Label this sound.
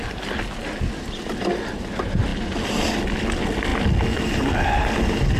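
wind noise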